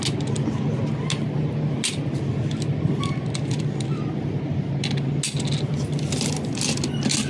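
Metal tools and parts clinking and tapping irregularly in a workshop, a sharp clink every second or so, the loudest ones near the end, over a steady low hum.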